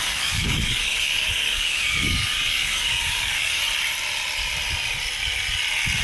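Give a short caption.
Shearing handpiece running and clipping fleece from an alpaca's leg.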